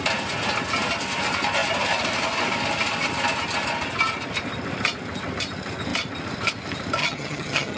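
Vintage stone crusher at work, stones cracking and rattling through it with frequent sharp knocks over a steady mechanical running noise.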